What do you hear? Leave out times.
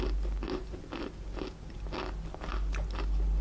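Close-miked crunching and chewing of a chunk of White Turkestan edible clay: irregular crisp bites and crumbly chewing.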